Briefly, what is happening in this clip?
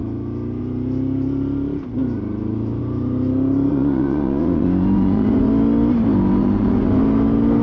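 Motorcycle engine accelerating through the gears.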